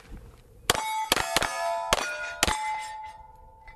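A shot timer's start beep cuts off, then five quick shots from a Steyr L9-A1 9mm pistol, each answered by the clang of a hit steel plate. The last plate rings on for over a second.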